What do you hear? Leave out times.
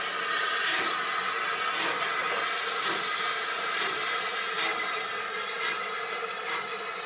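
Rebuilt Bulleid Pacific steam locomotive standing with steam hissing from its open cylinder drain cocks.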